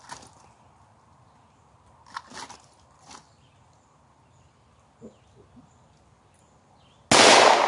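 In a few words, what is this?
pistol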